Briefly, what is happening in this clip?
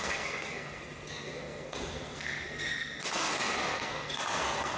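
Badminton rackets striking the shuttlecock in a fast doubles rally.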